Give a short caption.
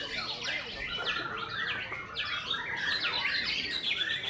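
White-rumped shama (murai batu) singing a fast, varied stream of whistles, chirps and rapid trills without a break.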